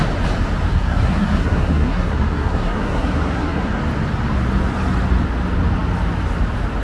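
Road traffic on a town street: a steady low rumble of cars passing, with one sharp tap just after the start.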